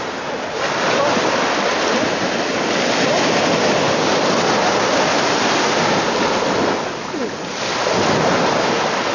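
Small waves breaking and washing up a sandy beach: a steady rush of surf that swells and eases, dipping briefly about half a second in and again near the three-quarter mark.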